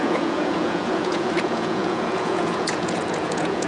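A kitten sucking on a man's earlobe: faint, irregular wet smacking clicks over a steady background hiss.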